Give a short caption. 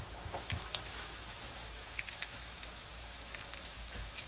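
Börek of yufka pastry filled with kokoreç frying in hot oil in a pan: a steady sizzle with frequent sharp pops and crackles.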